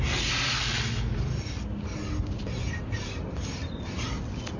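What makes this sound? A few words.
knife cutting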